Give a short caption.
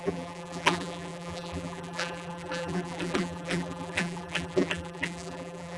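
Sledgehammer blows on a wooden striking block, driving an interlocking log down onto the log wall below.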